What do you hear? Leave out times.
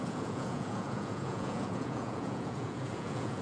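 Freight train hauled by an ET41 electric locomotive passing close by.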